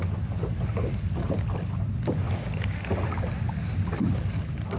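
Ambience aboard a small fishing boat: a steady low hum with some wind on the microphone, faint irregular ticks, and one sharp knock about four seconds in.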